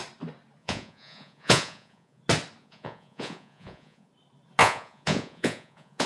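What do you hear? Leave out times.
Mini basketball bouncing on the floor and hitting the mini hoop, a string of short thuds in irregular clusters with brief pauses between them.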